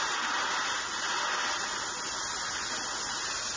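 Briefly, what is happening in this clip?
Airbrush hissing steadily as it sprays a very light mist of black paint.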